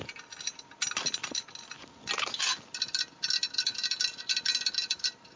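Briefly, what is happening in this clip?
Metal hand tools clinking and tapping against the engine's fittings, with a few brief ringing clinks, as the gas line fitting is worked in and tightened with a wrench and pliers.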